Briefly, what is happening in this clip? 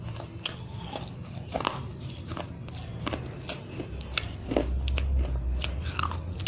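Dry white chalk-paste (khadi) diya being crunched and chewed in the mouth, close to the microphone: many small, irregular crunches and clicks.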